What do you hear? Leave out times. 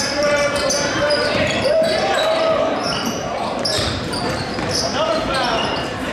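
A basketball dribbling on a hardwood gym court under a continuous hum of spectators talking in the stands.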